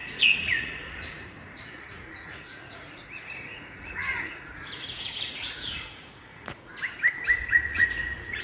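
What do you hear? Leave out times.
Wild birds chirping and calling outdoors, a short high chirp repeating over and over beneath louder warbled calls.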